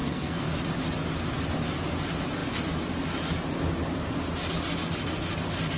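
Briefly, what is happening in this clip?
Fret ends along the edge of an electric guitar's neck being hand-sanded with 400-grit sandpaper to round them over.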